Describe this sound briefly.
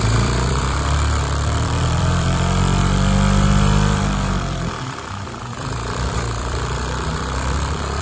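LEGO vacuum engine running in a clutch test rig.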